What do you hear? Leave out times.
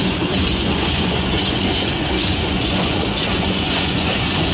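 Passenger coaches of an express train rolling past: a steady rumble of steel wheels on the rails, with occasional clicks as the wheels pass over rail joints.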